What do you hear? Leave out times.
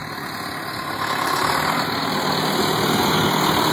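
Diesel engine of a green and yellow John Deere tractor running steadily while it works its front loader, lifting round hay bales on a bale spear.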